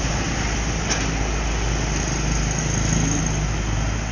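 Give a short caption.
Komatsu PC78 excavator's diesel engine running steadily while working, with a few sharp knocks.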